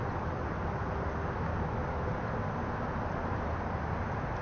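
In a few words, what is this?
ambient rumble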